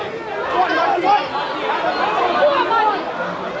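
Several voices shouting and calling out at once during open play in a hurling match, heard throughout over a steady background hiss.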